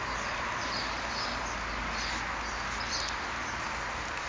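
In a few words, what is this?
birds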